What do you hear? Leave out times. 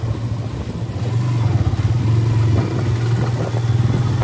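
Motorcycle engine running while riding at low road speed, a steady low engine note.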